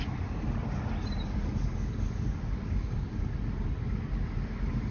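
Steady low rumble of a car driving slowly through town, heard from inside the cabin: engine and tyre noise.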